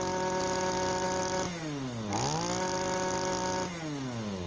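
Robin (Rabbit) 23cc brush cutter engine revving at full throttle. Its pitch drops sharply toward idle about two seconds in, climbs back to full revs and holds, then falls off again near the end as the throttle is released.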